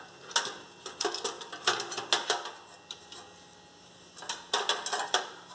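Metal gas cartridge knocking and clicking against a portable camping stove's cartridge compartment and catch as it is fitted into place. There is a run of clicks in the first half and another cluster near the end.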